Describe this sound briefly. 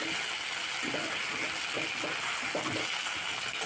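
Boiled eggs sizzling in hot oil in a steel kadhai: a steady frying hiss.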